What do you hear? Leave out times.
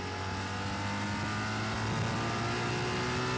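BMW R1200GS boxer twin revving up and down in repeated blips as the bike is worked through deep sand.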